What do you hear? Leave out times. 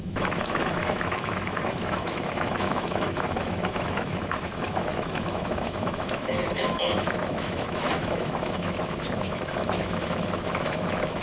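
Pumpkin, tomato and fish simmering in water in an aluminium wok, with a steady bubbling. A few sharp knocks of the spatula against the pan.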